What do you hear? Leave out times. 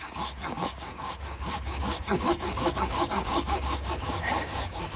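Small hand saw cutting through a dead conifer log in quick, even back-and-forth strokes, the teeth rasping through the wood.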